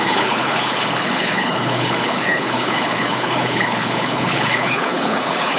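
Wood-Mizer LT35 portable band sawmill running steadily as its saw head travels along the track over the boards on the bed.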